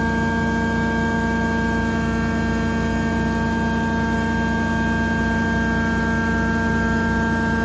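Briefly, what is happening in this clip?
Prochem Legend truckmount carpet-cleaning unit running.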